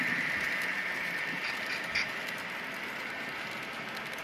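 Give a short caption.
Model train passenger cars rolling along layout track: a steady rolling hiss and hum with light, irregular clicks of the wheels over the rail.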